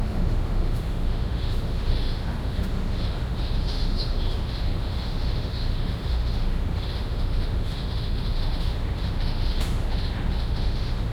敦親公園, Da'an Dist., Taipei City - in the Park
in the Park, Very hot weather, Bird calls, Traffic noise
28 June 2015, 17:50